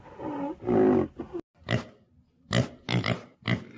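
Pig grunting in short, sharp grunts about every half second, starting about two seconds in, after a low, drawn-out animal call at the start.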